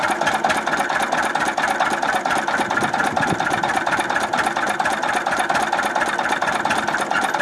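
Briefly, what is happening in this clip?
Hofherr Mia tractor engine running steadily at idle, with a fast, even beat.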